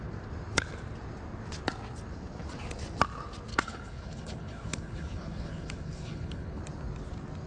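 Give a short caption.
Pickleball paddles striking the hard plastic ball during a doubles rally.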